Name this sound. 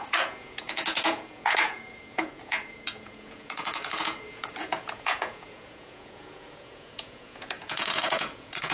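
hammer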